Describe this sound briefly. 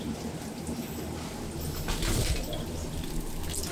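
Hot oil sizzling as scallion bread sticks deep-fry in a wide pan, with scattered sharp clinks and scrapes of metal tongs and a spatula against the pan and dough.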